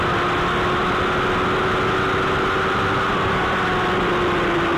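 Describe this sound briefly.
Suzuki GSX-R1000 K7's inline-four engine running hard at high, nearly steady revs at around 220 km/h, very loud, over a dense rush of wind noise.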